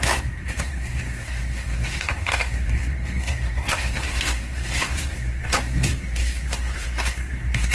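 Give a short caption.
US paper banknotes being flicked through and sorted by hand: a faint, irregular stream of crisp paper flicks and rustles as bills are peeled off the stack and laid down.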